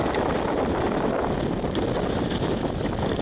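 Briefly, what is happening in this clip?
Wind buffeting the microphone over the steady rush of river water around a raft.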